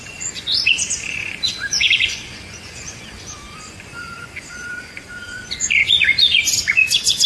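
Birds chirping and singing: short chirps and whistled glides in pitch, then a fast, even trill of about eight notes a second starting about seven seconds in.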